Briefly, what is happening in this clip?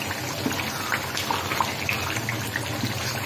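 Wooden spoon stirring a thick, bubbling chicken curry in a nonstick karahi.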